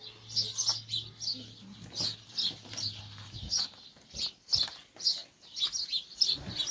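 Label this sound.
bird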